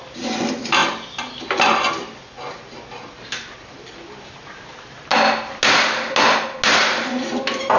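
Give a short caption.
Ball-peen hammer striking a square steel bar to tap a groove into sheet steel clamped in a bead-forming jig, each blow ringing briefly.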